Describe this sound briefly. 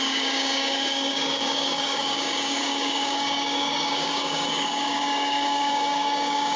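Electric hand mixer with a whisk attachment running steadily at one speed, whipping heavy cream into whipped cream.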